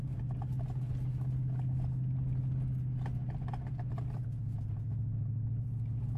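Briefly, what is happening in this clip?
Truck engine drone and road noise heard inside the cab while driving on a dirt forest road: a steady low hum with scattered light ticks and crackles.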